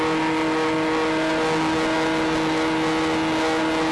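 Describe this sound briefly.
Electric motor and propeller of an FPV model plane heard from its onboard camera: a steady, loud whine over a rush of air.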